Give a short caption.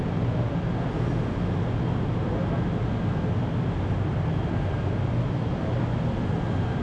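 KTM Komuter electric commuter train at a station platform: a steady low rumble and hum that holds even throughout.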